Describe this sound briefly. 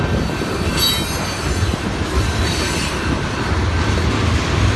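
Freight train rolling past: a steady low rumble of wheels on rail with scattered clanks and clicks as the cars pass, and a thin, high, steady wheel squeal over it.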